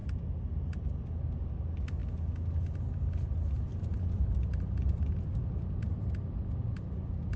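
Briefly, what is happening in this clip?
Steady low rumble of a car driving over a snow-packed road, engine and tyre noise heard from inside the cabin, with scattered faint clicks.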